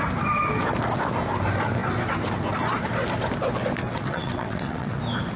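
Two dogs play-fighting, faint panting and scuffling on dirt with many small scattered clicks and scrapes, one sharper click about three and a half seconds in.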